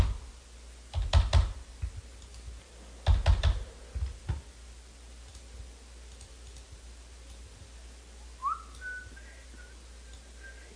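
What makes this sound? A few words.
clicks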